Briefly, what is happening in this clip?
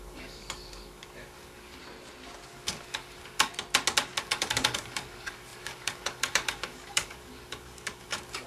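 Irregular clicks and taps of plastic laptop casing parts and a small screwdriver being handled while the laptop is taken apart, with several clusters of quick sharp clicks.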